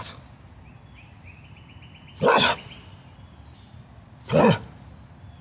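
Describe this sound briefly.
Carolina dog barking in play.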